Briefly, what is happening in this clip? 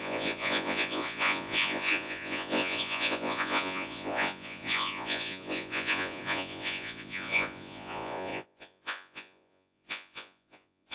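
Wet chewing and biting of boiled egg.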